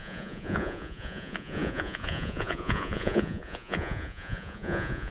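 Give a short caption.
Mountain bike rattling and clattering down a rough dirt trail, with tyres on loose dirt and roots and many sharp knocks from the bike as it hits bumps.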